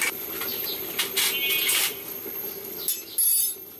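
Metal lid being set onto an aluminium cooking pot: a series of sharp metallic clinks and clanks with brief ringing, over a steady low hum.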